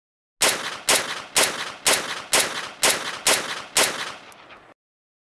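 Desert Eagle pistol firing eight shots in quick succession, about two a second, each with a short echoing tail.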